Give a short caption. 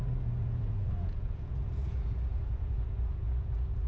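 Supercharged 6.2-litre LT4 V8 of a modified 2016 Corvette Z06 heard from inside the cabin while driving slowly: a loud, choppy low rumble.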